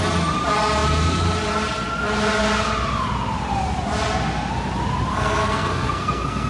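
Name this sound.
fire truck siren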